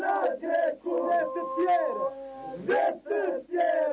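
Albanian Lab men's group singing in polyphony: voices glide and call over a held drone. The singing breaks off briefly about a second in and again near three seconds.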